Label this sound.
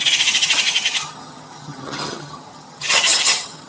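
magpie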